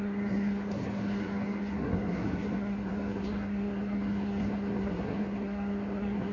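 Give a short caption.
A steady, even hum with one unchanging low tone, like a fan or other small machine running, with a few faint clicks of a small screwdriver and tweezers on the watch movement's parts.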